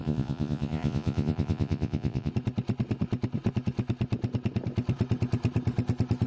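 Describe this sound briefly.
Honda TMX 155's single-cylinder four-stroke engine idling steadily through an aftermarket exhaust with its silencer insert fitted. The exhaust gives quick, even pulses at a constant speed.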